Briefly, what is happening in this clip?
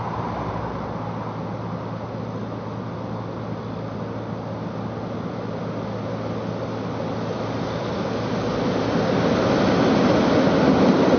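Locomotive-hauled freight train of tank wagons passing: a steady low hum from the approaching locomotive.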